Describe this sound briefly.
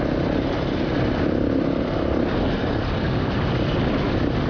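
KTM 690 Enduro's single-cylinder engine running steadily under way on a gravel track.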